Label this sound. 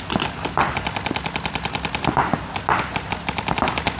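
paintball marker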